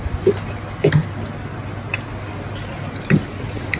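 Forks and spoons clicking lightly against plates every second or so while spaghetti is twirled, a few separate soft clicks over a faint low hum.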